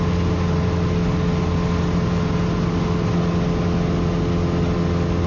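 Super Decathlon's four-cylinder Lycoming engine and propeller droning steadily at climb power, heard inside the cockpit.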